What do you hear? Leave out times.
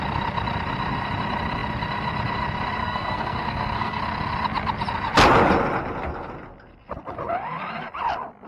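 RC car's small two-stroke fuel engine running at a steady high pitch.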